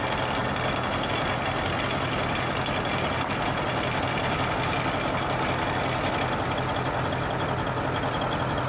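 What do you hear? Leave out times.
Heavy diesel truck engines running steadily, with one short sharp click late on.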